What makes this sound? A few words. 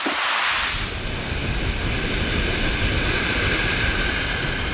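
ocean waves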